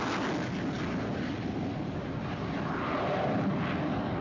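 The twin jet engines of a U.S. Navy F/A-18 Hornet give a loud, steady roar as the jet flies away, with the high hiss dying off about a second in.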